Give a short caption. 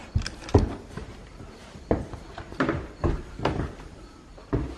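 Footsteps on bare wooden stair treads, a string of irregular thuds as someone climbs the stairs.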